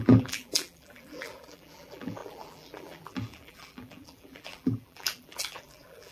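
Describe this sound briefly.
Close-up eating sounds of hand-eaten rice and meat: chewing and mouth smacks.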